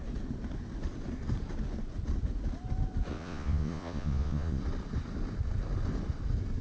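Sled runners sliding fast over packed snow, a rough rumbling scrape with many small bumps, mixed with wind buffeting the camera microphone.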